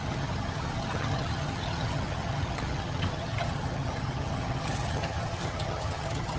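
Abra water taxi's engine idling: a steady low hum with a fainter steady whine above it, and a few faint knocks.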